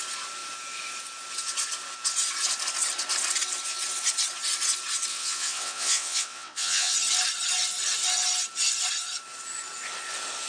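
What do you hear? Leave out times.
Pressure washer jet hissing and spattering as it hits a scooter's body panels and wheel, with a thin steady whine underneath.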